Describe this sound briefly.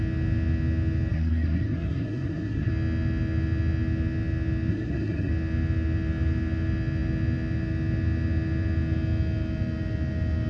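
Jet airliner engines heard from inside the passenger cabin during the takeoff climb.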